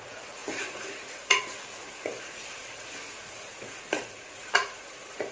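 Metal spoon stirring a thick ground tomato, ginger and garlic paste into frying onions in a metal pot, over a faint steady sizzle. The spoon clinks sharply against the pot about seven times.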